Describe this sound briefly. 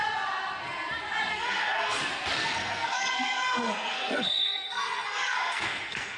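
Volleyball being played in a gymnasium: several thuds of the ball being struck and hitting the floor, over continuous chatter and calls from players and spectators.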